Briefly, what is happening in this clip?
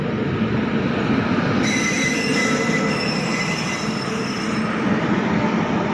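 WAP-7 electric locomotive and its passenger coaches passing close at low speed while pulling out of a station.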